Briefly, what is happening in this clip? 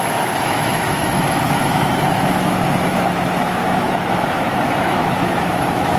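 International 8600 water truck's Cummins ISM diesel engine running, under a steady rushing noise.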